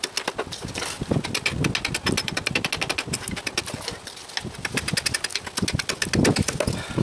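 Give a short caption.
Carpenter's hatchet held choked up behind the blade, chopping short, quick strokes into a split wooden stick resting on a stump.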